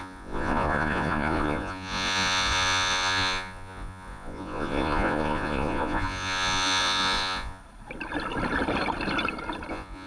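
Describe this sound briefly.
Scuba diver breathing through a regulator underwater, steady and rhythmic.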